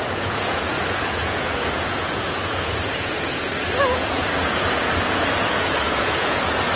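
Shallow rocky forest stream rushing over mossy boulders and small cascades: a steady, even rush of water.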